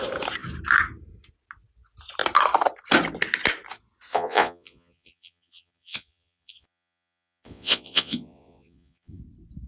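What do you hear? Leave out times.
Small craft items being handled and set down on a tabletop beside a glass dish of slime.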